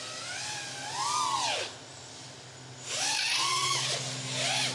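Brushless motors of a 4S FPV quadcopter whining, their pitch swinging up and down with the throttle. The pitch rises and falls about a second in, the motors drop back for a second, then climb sharply again after three seconds.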